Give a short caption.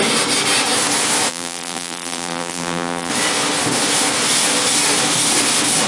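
Cloth rubbing and scrubbing over the rusty steel blade of a mattock head, a continuous scratchy wiping sound.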